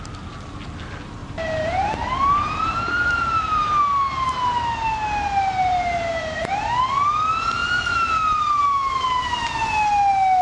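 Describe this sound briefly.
Ambulance driving by on a wet road, its engine note rising under a hiss of tyres, while a siren wails faintly in the distance.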